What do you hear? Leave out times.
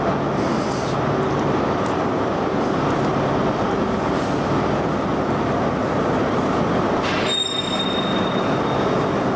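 Steady, loud hum of a stationary InterCity 225 electric train's on-board equipment at the platform, under a train shed.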